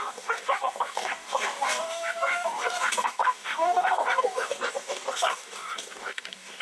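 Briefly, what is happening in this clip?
Chickens clucking and squawking in rapid, overlapping calls as the flock is herded in for the night.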